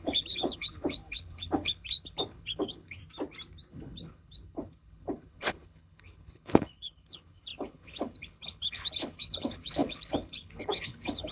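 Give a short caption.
Newly hatched chicks peeping: dense runs of short, high, falling cheeps, mixed with many short lower clucking notes.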